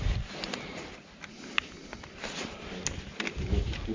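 Scattered light clicks and knocks of small objects being picked up and handled, with a brief low rumble of handling right at the start.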